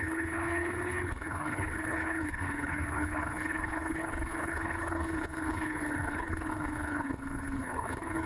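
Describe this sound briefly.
Racing sidecar outfit's engine running hard at racing speed, its pitch rising and falling through the corners.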